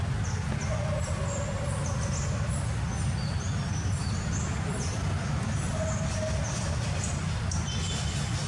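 Outdoor ambience of many short, high bird chirps scattered throughout, over a steady low rumble.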